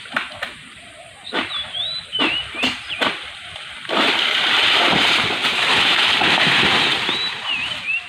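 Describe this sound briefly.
Long-poled palm harvesting sickle (egrek) knocking and catching at the base of oil palm fronds several times.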